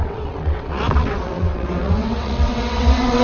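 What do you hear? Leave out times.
Rally car engine revving hard as the car drifts.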